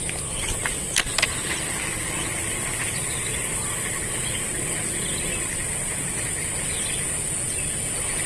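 Insects droning steadily at one high pitch, with a single sharp click about one and a half seconds in.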